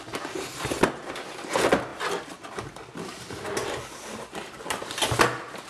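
Cardboard shipping boxes being opened by hand: flaps scraping and rustling, with several sharp knocks as the boxes bump and are set on the wooden table. A short held note, like a child's hum, comes in near the end.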